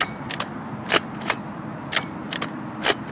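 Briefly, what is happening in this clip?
Nerf Dart Tag Furyfire spring-powered foam-dart blaster being pumped and fired through its full ten-dart drum.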